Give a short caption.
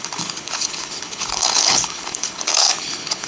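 Plastic clicking and rattling of an MF8 Gigaminx, a dodecahedral twisty puzzle, as its faces are turned quickly by hand.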